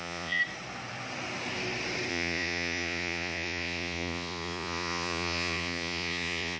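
Road traffic on a wet hill road: a steady noise of passing cars and a bus, with a brief horn beep about half a second in. The sound cuts off abruptly near the end.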